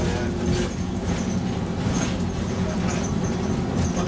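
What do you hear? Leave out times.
Volvo B6 LE single-deck bus heard from inside the passenger saloon while on the move: the six-cylinder diesel engine and drivetrain running under way.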